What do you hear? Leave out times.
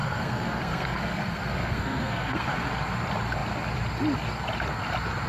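Water sloshing with many small, light splashes as people wade and swim through a river, over a steady low background noise.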